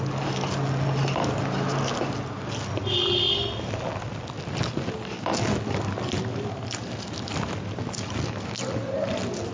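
Fingers squishing and kneading soft mashed bhorta into rice on a metal plate, with small clicks of fingers on the plate and two sharper knocks, about one and a half and five and a half seconds in.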